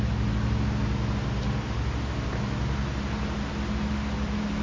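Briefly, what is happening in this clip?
Steady whoosh of air-handling machinery such as ventilation fans, with a low, even hum.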